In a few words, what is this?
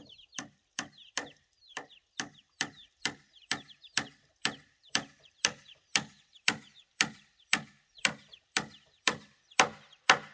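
hammer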